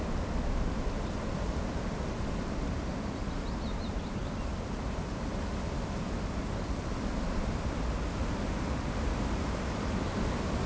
Soundscapes > Nature
A recording at Campfield Marsh RSPB site.
ambience, birds, distant, field, outdoor, recording, strong, winds